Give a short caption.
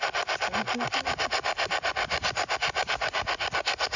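Spirit box (ghost box radio) sweeping through radio stations.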